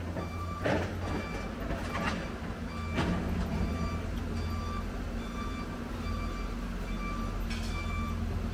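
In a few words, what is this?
reversing alarm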